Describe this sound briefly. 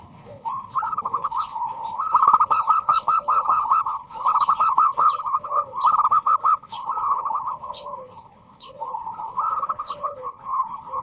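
Zebra dove (perkutut) singing repeatedly: bouts of fast rolling, staccato notes alternate with softer, bending coos, over and over. Small birds chirp faintly in the background.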